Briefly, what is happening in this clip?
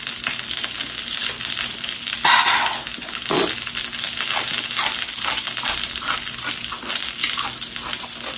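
Eating sounds of instant ramen noodles: slurping and chewing over a steady fine crackle, with a few louder slurps scattered through.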